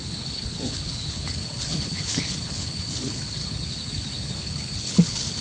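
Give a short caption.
A steady, high insect trill runs throughout.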